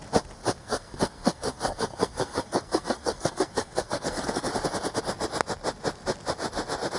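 Diwali ground firecracker burning and going off in a rapid, even string of sharp pops, about five or six a second, with a thicker fizzing hiss between the pops around the middle.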